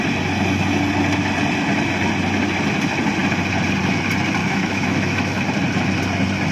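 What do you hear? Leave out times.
Rice combine harvester's engine running steadily while it harvests rice.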